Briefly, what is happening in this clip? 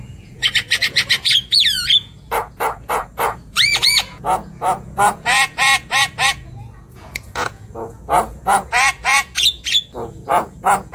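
Javan myna (jalak kebo) singing hard: long runs of rapid, repeated harsh notes broken by whistles that sweep up and down, with a couple of short pauses.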